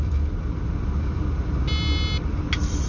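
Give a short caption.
Steady low rumble of a freight locomotive under way, heard from inside the cab.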